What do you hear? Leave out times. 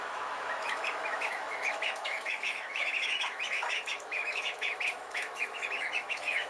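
A brood of Khaki Campbell ducklings peeping nonstop, many rapid high calls overlapping, with scattered sharp clicks.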